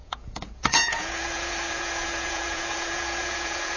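A few faint clicks, then one sharp click about a second in, followed by a steady hiss with a faint low hum, like the noise floor of a recording being switched on at the start of a track.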